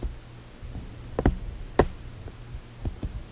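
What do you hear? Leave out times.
Computer mouse clicking: about eight short, sharp clicks at irregular intervals, over a low steady hum.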